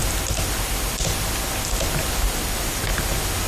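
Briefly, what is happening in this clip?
Typing on a computer keyboard: irregular keystroke clicks, some sharper than others.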